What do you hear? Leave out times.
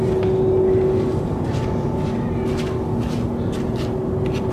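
A steady machine hum with a held mid-pitched tone over a low rumble.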